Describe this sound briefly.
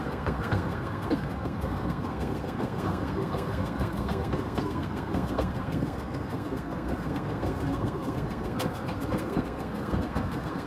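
15-inch-gauge steam locomotive running along the line, heard from on board: a steady running noise with wheels clicking over the rail joints.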